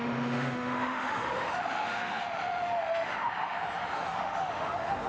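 A sports car's engine running as it comes through a corner, then its tyres squealing from about two seconds in as the car slides and spins out; the wavering squeal lasts a few seconds.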